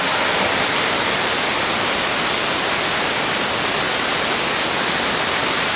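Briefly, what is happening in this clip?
Homemade gas-turbine jet engine running at full power on a larger 13 GPH fuel nozzle.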